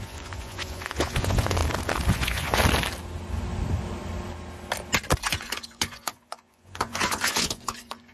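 Car tyre rolling over and crushing packets of crisps: a dense crunching crackle with a low rumble. After a short lull, a run of sharp cracks as a tyre breaks brittle white objects into shards, stopping about eight seconds in.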